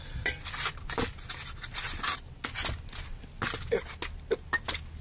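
Disc brake pads handled and set down on a plastic tray: a string of short, irregular clacks and knocks, with brief rustling between them.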